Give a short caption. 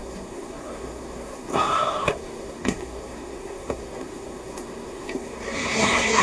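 Eton hand-crank charger being cranked.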